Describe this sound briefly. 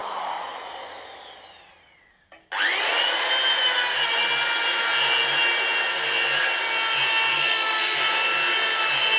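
A power tool's motor winds down to a stop.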